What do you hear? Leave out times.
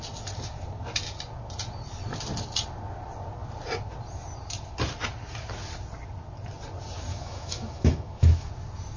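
Unboxing handling.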